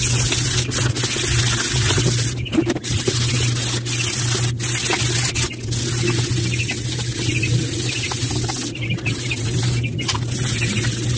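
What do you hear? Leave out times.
1,000-grit sandpaper rubbed by hand along the metal shaft of an Echo SRM-210 string trimmer, a steady hissing scrape of repeated strokes as the shaft is polished.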